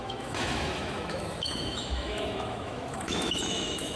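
Celluloid-type table tennis ball struck on a serve and in a short exchange, a few sharp clicks of ball on paddle and table. The loudest comes about half a second in, and a quick pair follows near the end.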